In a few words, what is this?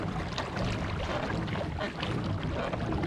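wind noise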